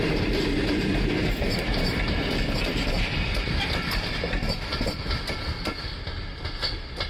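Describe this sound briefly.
Passenger train coaches rolling past on the rails, with a steady rapid clickety-clack of wheels over the track.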